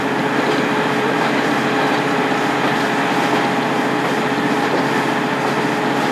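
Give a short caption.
Onboard running sound of a KiHa 47 diesel railcar with its original DMF15HSA diesel engine: engine and wheels on rail, heard from inside the car.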